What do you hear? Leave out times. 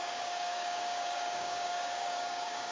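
Handheld hair dryer running steadily on its low setting: an even hiss with a thin steady whine.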